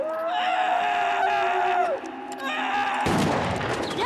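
A long, held scream that rises in pitch at the start, then a shorter cry, then a single gunshot about three seconds in whose boom rings on.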